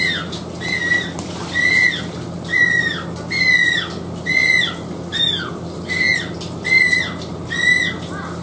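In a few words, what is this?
penguin chick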